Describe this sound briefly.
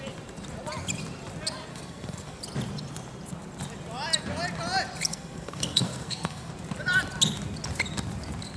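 Footballers shouting short calls to each other during play, with the thuds of the ball being kicked and feet on the artificial turf, over a steady low background rumble.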